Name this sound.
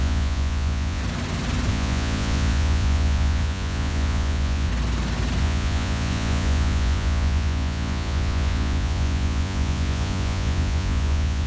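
shale shaker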